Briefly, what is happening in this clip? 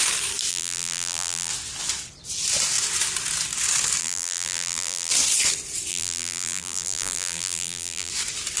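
Dry grass stems crackling and rustling as a hand rubs, grips and pulls through a tuft: an uneven run of sharp crackles and snaps.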